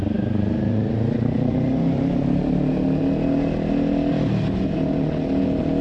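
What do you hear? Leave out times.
Kawasaki Ninja 400's parallel-twin engine under way.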